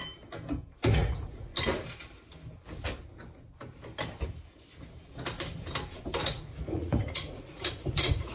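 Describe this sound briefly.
Ridgid 246 ratcheting soil pipe cutter working on a cast-iron vent stack: irregular clicks and clanks of the ratchet handle and cutter chain against the pipe.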